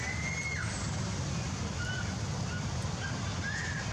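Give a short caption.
Steady low outdoor rumble with a few thin whistled calls over it.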